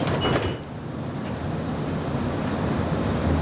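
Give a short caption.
Streetcar standing at a stop with its doors open.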